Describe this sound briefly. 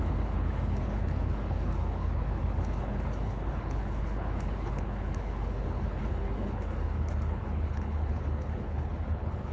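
In-cabin sound of a 1977 Triumph Dolomite 1850 HL on the move: its 1,854 cc slant-four engine running steadily under the low rumble of road and tyre noise.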